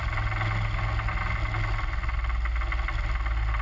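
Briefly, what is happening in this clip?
31 hp Mudbuddy Hyperdrive mud motor running steadily at cruising speed on an aluminium boat, with water spraying off the hull.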